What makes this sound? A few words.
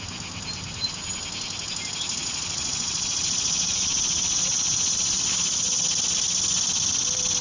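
insect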